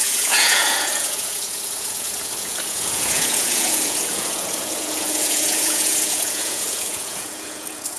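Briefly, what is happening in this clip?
Water splashing and trickling as a cast net is worked over the side of a boat.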